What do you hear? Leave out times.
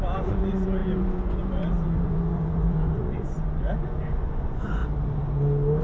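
Ferrari 488 Pista's twin-turbo V8 running at steady moderate revs, heard from inside the cabin, its pitch shifting down and up in steps a few times.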